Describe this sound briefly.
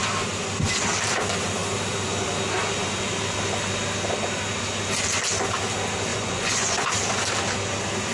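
Numatic James tub vacuum cleaner running steadily, its hose being worked over a fleece blanket.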